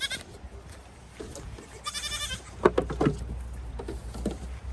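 Goat kids bleating twice, short high quavering calls, one at the start and one about two seconds in. A few sharp knocks follow, the loudest about three seconds in: hooves striking the wooden deck.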